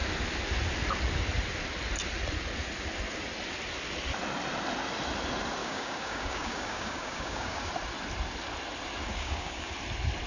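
Small waves washing and lapping over a rounded-cobble beach, with gusts of wind rumbling on the microphone. A single sharp click comes about one and a half seconds in.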